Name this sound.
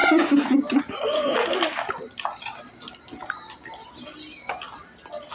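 person eating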